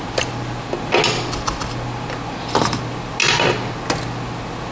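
Hands handling small tools and wires on a silicone repair mat, making irregular light clicks and taps. The loudest come a little over a second in and about three and a half seconds in. A steady low hum runs underneath.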